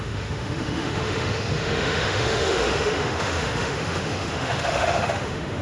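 Mine Blower wooden roller coaster train running down its drop and along the track: a rushing rumble of wheels on track that builds about a second in and eases off near the end.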